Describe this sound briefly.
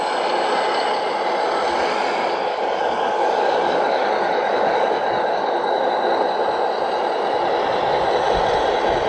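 Radio-controlled model wheel loader working in gravel: a steady whine of its motors and hydraulics.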